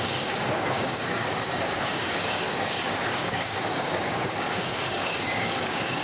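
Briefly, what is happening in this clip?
Sawmill lumber conveyors running: a loud, continuous clatter and rattle of steel chains and boards moving along the transfer decks, with some metallic squealing.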